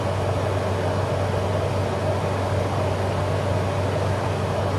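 Steady low mechanical hum with an even hiss, room background noise such as from an air conditioner, holding at one level throughout.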